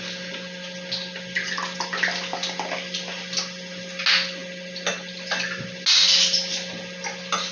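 Cola poured from a glass bottle into a drinking glass: two short splashing, fizzing bursts about four and six seconds in, the second the louder, trailing off over about a second, with small clicks of the table between.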